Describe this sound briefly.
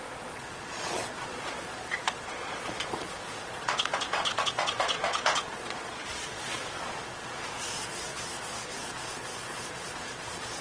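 Hand scrubbing of a painted surface to rub off black Sharpie marker: rapid back-and-forth rubbing strokes.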